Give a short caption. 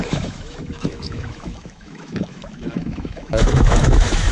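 Choppy sea water sloshing against a kayak hull, with scattered light knocks.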